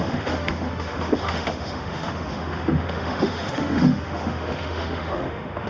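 Wooden rowboat at a stone quay: scattered knocks and a few short low creaks of its timbers and oars, over a steady wash of wind and water.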